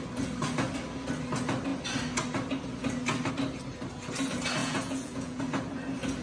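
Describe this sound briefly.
Automatic rebar stirrup-bending machine running: a steady motor hum under frequent sharp clacks and knocks as the steel bar is fed through the rollers and bent.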